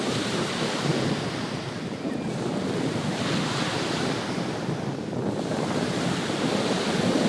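Small Mediterranean waves breaking and washing up on a sand beach, the surf swelling and easing every few seconds, with wind buffeting the microphone.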